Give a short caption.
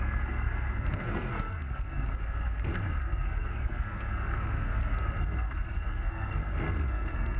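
Yamaha YZF R1 sportbike's inline-four engine running at low speed, heard close up from a tail-mounted camera with heavy wind rumble on the microphone.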